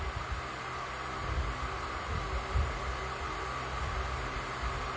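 Steady background hum with an uneven low rumble underneath, with no clear single event.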